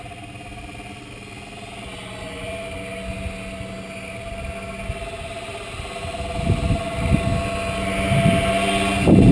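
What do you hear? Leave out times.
Electric motor and propeller of a radio-controlled Magnus-effect aircraft running at high throttle on a high-speed pass.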